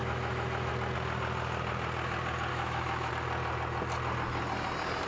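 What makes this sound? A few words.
diesel engine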